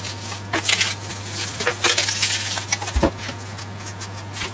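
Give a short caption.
Gloved hands handling Blu-ray discs, a plastic disc tray and a cardboard box: scattered clicks, taps and light rustles, over a steady low hum.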